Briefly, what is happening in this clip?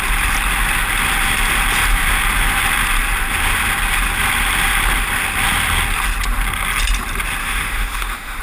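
Mountain bike descending at speed, heard from a helmet-mounted camera: tyres crunching over loose gravel and rock, with wind rushing and rumbling on the microphone.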